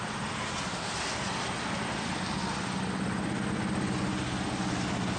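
Vans and an SUV driving past on a highway, with steady tyre and engine noise. An engine hum swells as the nearest vehicle goes by, about four seconds in.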